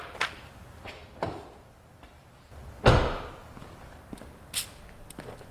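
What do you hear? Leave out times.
A few sharp slaps and knocks.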